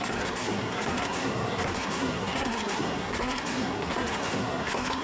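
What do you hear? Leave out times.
Multi-track sachet packing machine running in automatic mode at 78 packs a minute: a steady mechanical clatter with a regular rhythm of clicks from its moving parts.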